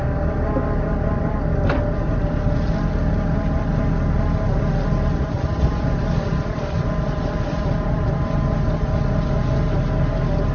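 Agco Challenger tractor running steadily while a rear-unloading forage box empties earlage onto the pile: a constant mechanical drone with a whine over a low rumble. There is one short click about two seconds in.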